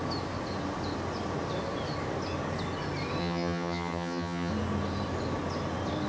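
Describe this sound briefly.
Birds chirping.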